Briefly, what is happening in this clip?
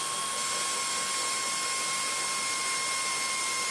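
Pneumatic air ratchet running a rear strut-mount nut off.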